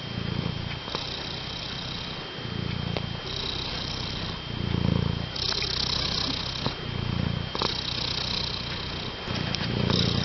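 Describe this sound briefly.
A domestic cat purring steadily.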